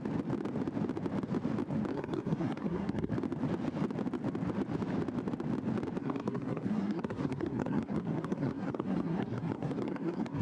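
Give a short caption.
Fireworks display, with ground fountains and aerial shells going off together in a dense, unbroken crackle of pops.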